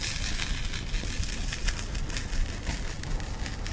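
Baked Texture embossing powder being poured from a small plastic jar onto paper, a faint, steady hiss of fine grains.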